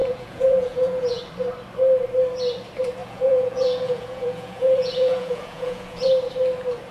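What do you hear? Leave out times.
Pigeon cooing.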